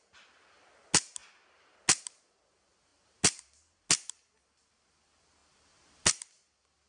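Beretta M92 A1 CO2 airsoft pistol fired single shots, six sharp pops at uneven gaps of about one to two seconds.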